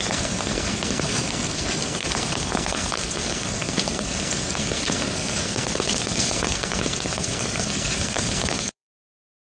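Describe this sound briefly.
Steady rain falling, with many separate drops striking close by as sharp ticks over the hiss.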